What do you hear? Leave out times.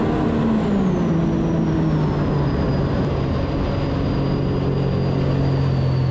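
Supercharged Sea-Doo-based race jet ski engine running.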